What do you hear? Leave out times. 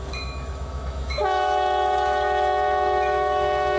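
Air horn of a CSX SD70MAC diesel locomotive sounding a multi-note chord for a grade crossing as the train draws near and passes close by, over the rumble of the locomotives' diesel engines.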